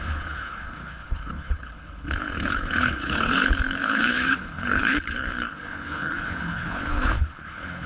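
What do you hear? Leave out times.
Dirt bike engine revving hard and falling back again and again as it is ridden around a motocross track, heard from the rider's helmet with wind rushing over the microphone. Sharp knocks and clatter come as the bike hits bumps.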